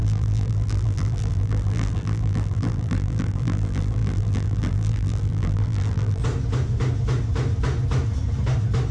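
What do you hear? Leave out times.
Hand lever shear cutting old painted steel sheet.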